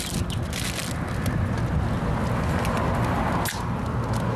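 Brown paper bag crinkling and rustling as a drink can is handled inside it, with scattered small clicks and one sharp click near the end, over a steady low background rumble.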